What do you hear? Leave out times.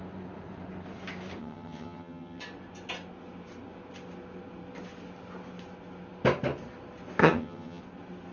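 Bar clamps being loosened and taken off a glued-up dovetailed wooden box, with a series of sharp metal-and-wood knocks and clanks.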